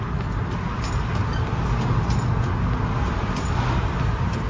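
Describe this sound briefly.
A car being driven, heard from inside the cabin: a steady low rumble of engine and tyre noise.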